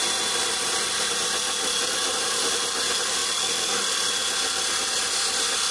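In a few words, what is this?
angle grinder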